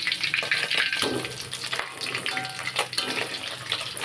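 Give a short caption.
Smoked fish deep-frying in hot oil in an aluminium wok: a steady, dense crackling sizzle.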